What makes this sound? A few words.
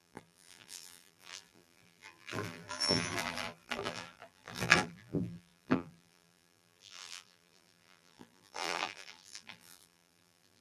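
knocking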